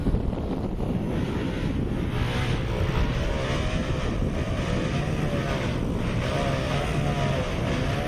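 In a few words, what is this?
RC airplane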